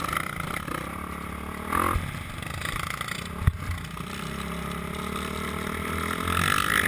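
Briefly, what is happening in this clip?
Dirt bike engine revving up and falling back again and again under hard riding, heard from a helmet-mounted camera with wind rushing over the microphone.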